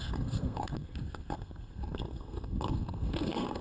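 Inline skate wheels rolling and scraping over rough asphalt, with a sharp knock about a second in.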